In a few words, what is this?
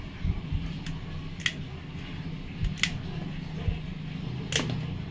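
kitchen utensils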